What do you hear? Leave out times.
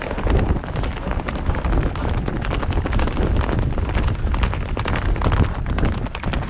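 Heavy wind rumble buffeting a camera microphone carried on a galloping horse, with a constant run of thuds and knocks from the gallop.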